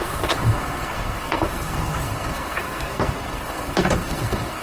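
About five sharp knocks and taps as a landed roosterfish is held down and unhooked with pliers on a fiberglass boat deck, over a steady low rumble.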